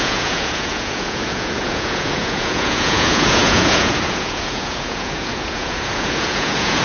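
Ocean surf washing onto a beach: a steady rush of breaking waves that swells up about three and a half seconds in and again near the end.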